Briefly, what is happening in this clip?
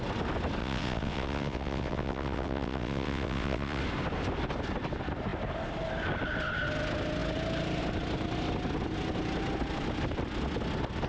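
390 cc kart engine running hard at speed over a steady rushing noise, heard from onboard the kart.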